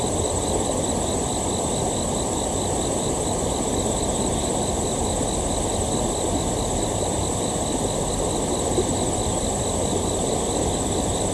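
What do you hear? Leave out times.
Insects singing steadily in a high, fast-pulsing trill, over a steady low rumble.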